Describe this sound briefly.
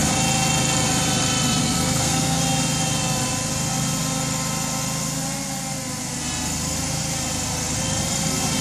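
Small Kawasaki engine of a home-made wheel loader running steadily as the machine drives and pushes snow. Its note sags and recovers now and then with the changing load.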